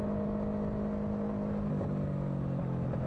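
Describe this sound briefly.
Motorcycle engine running while under way, its note rising and falling with the throttle.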